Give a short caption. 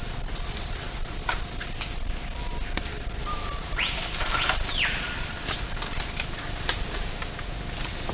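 Steady high-pitched insect drone.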